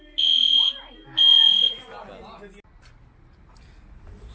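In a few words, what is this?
fire alarm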